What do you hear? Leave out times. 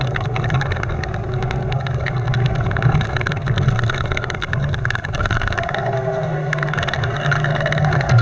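Golf cart's motor running steadily as it pushes a plow blade through snow, with the blade scraping over the pavement.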